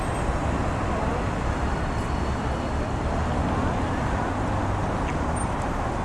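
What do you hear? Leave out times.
City street ambience of steady road traffic noise.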